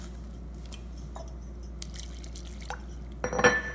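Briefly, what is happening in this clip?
A spatula stirring a wet flour-and-water batter in a stainless steel bowl.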